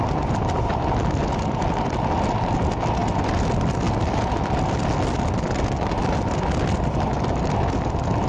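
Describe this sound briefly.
Passenger train running at speed on an elevated viaduct, heard through an open carriage window: a steady rush and rumble of wheels on the rails, with a mid-pitched hum that swells and fades a few times.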